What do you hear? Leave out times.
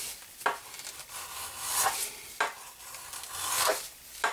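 A hand skiver shaving the edge of a vegetable-tanned leather disc.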